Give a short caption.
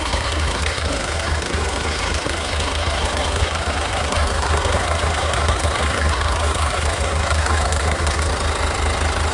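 A 2014 Hyundai Santa Fe's engine idling steadily, heard close up in the open engine bay.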